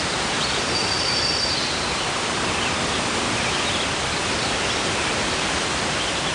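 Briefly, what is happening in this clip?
Outdoor nature ambience: a steady rushing hiss.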